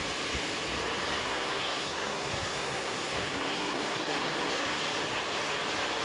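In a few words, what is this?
hand dryer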